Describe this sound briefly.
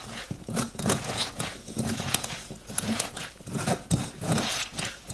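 Hands squeezing wet chopped vegetables in a stainless-steel mesh strainer, a long run of squelching crackles.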